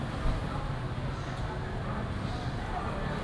Nanjing Rd., East Dist., Taichung City - Walking through the market
Walking through the traditional market